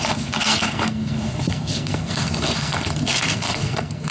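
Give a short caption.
Pieces of dry black slate clay being broken apart.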